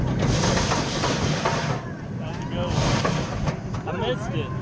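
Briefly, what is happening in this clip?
On-ride sound of a steel roller coaster: heavy wind buffeting the camera over the rumble of the train.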